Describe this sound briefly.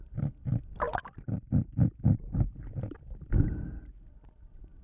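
Water gurgling and sloshing around an underwater camera housing over a steady low rumble, broken by irregular louder bursts of splashing and knocking.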